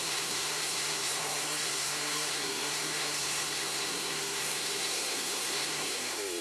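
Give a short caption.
G388 two-stroke chainsaw running hard and cutting through a log, its engine held at high revs under load.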